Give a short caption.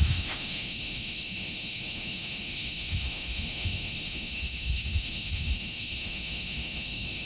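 Steady high-pitched insect chorus.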